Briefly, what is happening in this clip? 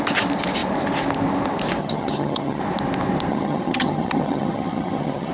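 Handling noise from a handheld camera.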